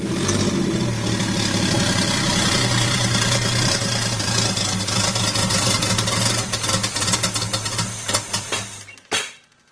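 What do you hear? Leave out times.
Cold turbocharged engine on a run stand, revving unevenly up and down.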